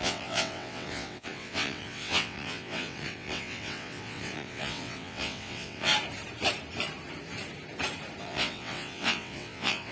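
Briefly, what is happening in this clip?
Freight train of open box wagons rolling past at close range.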